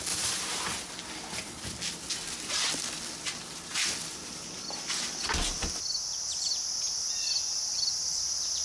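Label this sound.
insects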